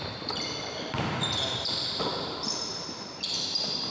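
Basketball being played on a gym court: sneakers squeaking sharply on the floor, many short high-pitched squeaks, with the ball bouncing in a few sharp knocks.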